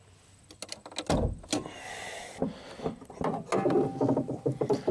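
The pickup's hood being unlatched and raised: a heavy thump about a second in, sharp clicks, a brief hiss, then a run of metallic clicks and rattles.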